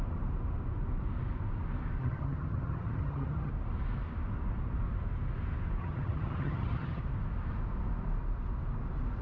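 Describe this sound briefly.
Steady road noise of a car being driven, heard from inside the cabin: a continuous low rumble of tyres and engine.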